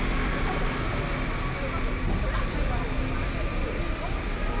Fuxing Road, Shanghai - walking on the Road
Walking on the street, Traffic Sound, Binaural recording, Zoom H6+ Soundman OKM II